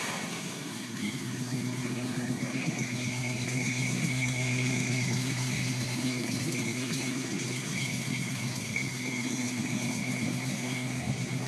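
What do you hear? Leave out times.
Chevrolet Camaro SS 350 small-block V8 idling with a steady low rumble.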